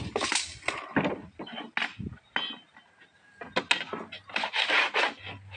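A metal straightedge scraping and knocking on a plywood sheet as it is pushed into place by a bare foot, in irregular strokes with the longest scrape about five seconds in.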